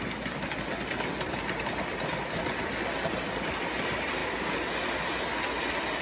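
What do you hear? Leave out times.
O-gauge model passenger train rolling over three-rail track: a steady rumble and clatter of wheels.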